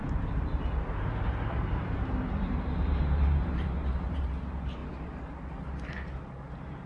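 Low, steady motor rumble with a few faint clicks; it eases off over the second half.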